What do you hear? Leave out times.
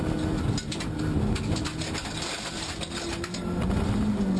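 Rally car engine heard from inside the cabin, driven hard on a gravel stage. It revs up repeatedly and drops back in pitch at each gearshift or lift, over constant road and gravel noise.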